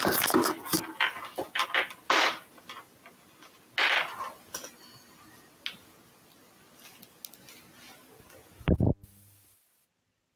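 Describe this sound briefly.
Headset being handled and adjusted on the wearer's head, picked up by its own microphone: irregular rustling, scraping and clicks.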